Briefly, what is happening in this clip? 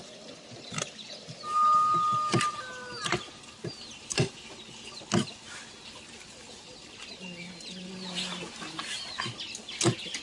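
A machete knocking and scraping against a knobby wooden stump burl in scattered sharp strikes.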